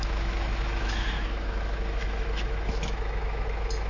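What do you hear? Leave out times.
Scania S500 truck's 13-litre straight-six diesel idling with a steady low rumble, with a few light clicks from the cab's side storage locker being opened and handled.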